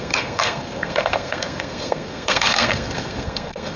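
Clicks and clacks of a SCAR-style airsoft rifle being picked up and handled, hard plastic and metal knocking together. The knocks come in small groups, with the loudest cluster a little past halfway.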